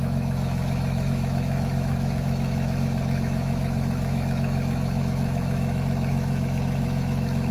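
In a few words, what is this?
car engine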